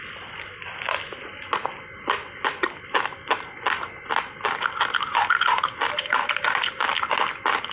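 Close-miked crunching of reshaped ice thickly coated in matcha powder as it is bitten and chewed. A run of sharp crunches, a few a second, starts about a second in and comes faster and thicker in the middle.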